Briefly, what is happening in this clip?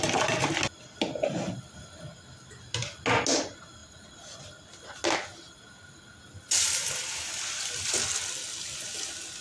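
Kitchen utensil work in a bowl: long stretches of scraping and stirring with short pauses and a few sharp clinks or knocks.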